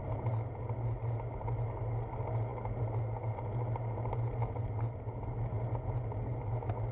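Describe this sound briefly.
Wind rushing over a handlebar-mounted GoPro Hero 4's microphone on a moving bicycle: a steady low rumble.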